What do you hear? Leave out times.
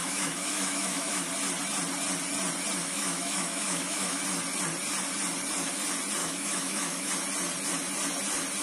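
Electric mixer grinder (mixie) running steadily, grinding grated carrot with water into a fine pulp for juice.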